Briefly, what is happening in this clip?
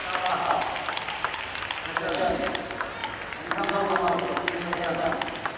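Table tennis balls clicking off rackets and the table in quick, uneven series during a warm-up rally, with other balls in play around the hall.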